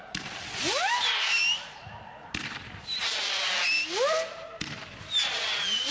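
"Monster King" firework firing single shots about every two seconds. Each shot gives a sharp launch pop followed by a loud hiss and a whistle that rises in pitch as it climbs; four shots go off.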